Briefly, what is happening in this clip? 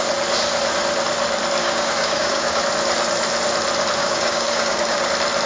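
Bridgeport milling machine running with its cutter head face-milling a thin plastic sheet held on a vacuum chuck. It makes a steady machining hum with a constant mid-pitched tone throughout.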